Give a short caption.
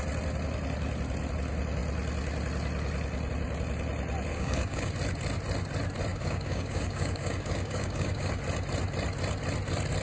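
Douglas A-1 Skyraider's Wright R-3350 eighteen-cylinder radial engine idling steadily just after startup, its propeller turning.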